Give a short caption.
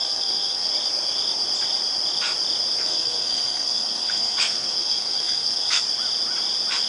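Steady chorus of calling insects in woodland: two unbroken high, shrill tones, one a rapid pulsing trill, with faint scattered ticks through it.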